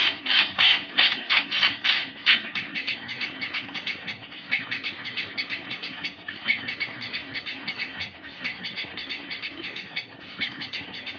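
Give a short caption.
Olivetti PR2 Plus dot-matrix passbook printer working a sheet through its calibration value print.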